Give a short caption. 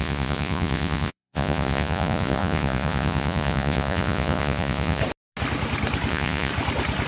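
A small engine running steadily, a fast even low throb.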